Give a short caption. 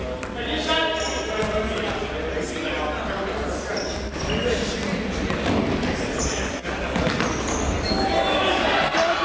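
Futsal game on a wooden hall floor: players' shouts and calls, with the ball thudding as it is kicked and bounces, all echoing in a large sports hall.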